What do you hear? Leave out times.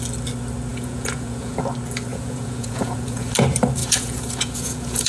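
Scattered small clicks and taps of eating at a table: a drink can sipped and set down, and wooden skewers lifted off a plate. A steady low hum runs underneath.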